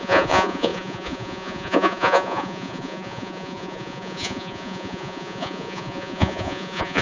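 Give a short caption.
Irregular small clicks, taps and light metallic knocks of parts of a 1936 Zeiss Ikon Super Ikonta 531 folding camera being handled and fitted by hand.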